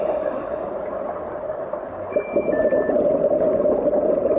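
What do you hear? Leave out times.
Underwater sound from a scuba dive: a steady hum.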